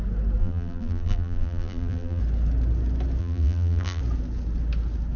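Hotteok frying on a flat steel griddle with a light sizzle, and a few sharp metal clinks from steel cover lids and tongs, the loudest about three and a half seconds in. Under it runs a steady low rumble.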